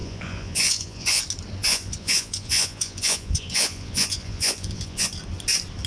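Aerosol can of black spray paint hissing in short bursts, about two a second, as it coats a scooter's grab handle.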